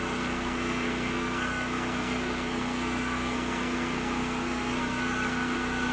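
Engine running steadily at idle, a constant hum with a few steady tones that does not change.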